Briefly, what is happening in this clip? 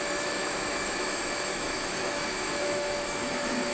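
Large belt-driven machine with its electric motor running.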